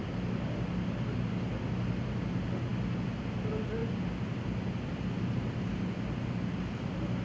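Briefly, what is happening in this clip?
Steady rushing background noise with a low hum underneath, unbroken and with no distinct events.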